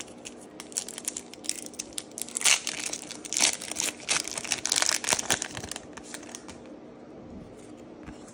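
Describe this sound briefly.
Foil wrapper of a Pokémon 151 booster pack being torn open and crinkled.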